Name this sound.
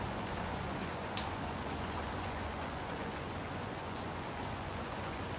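rain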